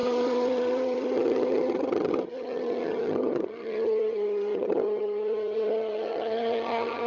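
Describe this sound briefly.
Alfa Romeo 2.5 L V6 racing engine, unrestricted, in the Juno Racing CH2 hillclimb prototype, running at high revs as the car climbs. Its note holds high and is broken by quick gear changes.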